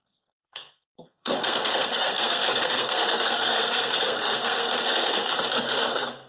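Electric mixer-grinder with a steel jar running for about five seconds, coarsely grinding chopped pind dates with a little water, then winding down as it is switched off. A few light clicks of the lid and speed knob come just before the motor starts.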